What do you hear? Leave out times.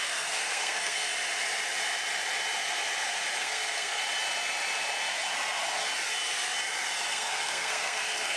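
Drybar Double Shot oval blow-dryer brush running steadily: a constant rush of fan and hot air with a faint high whine. The sound shifts slightly now and then as the brush is drawn through long hair.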